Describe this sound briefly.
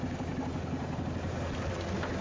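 Small fishing boat's engine running with a steady low drone, with water washing along the hull.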